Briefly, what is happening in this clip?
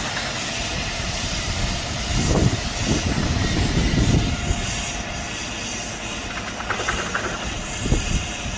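Crane truck's engine running steadily to drive a knuckle-boom crane lifting a steel beam.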